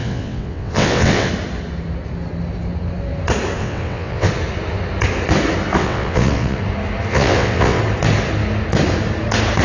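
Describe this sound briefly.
Boxing gloves slapping into focus mitts and a kick checked against a padded shin guard in a kick-and-counter drill: a string of irregular sharp smacks.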